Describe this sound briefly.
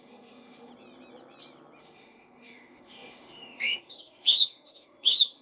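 Caged sabiá-preta thrush singing.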